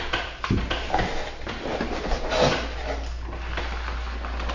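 Handling noises: clicks and rustles as a screw lid is turned on a small spice jar and packaged items are moved about in a cardboard box.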